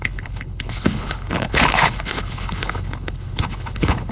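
Handling noise from a smartphone being moved about by hand: rustling, with scattered clicks and knocks. The loudest burst of rustling comes about one and a half seconds in, with sharp knocks near the end.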